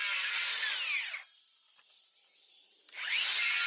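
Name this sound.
circular saw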